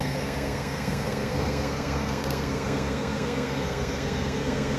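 Steady road traffic noise: an even low rumble with a fainter hiss of tyres above it.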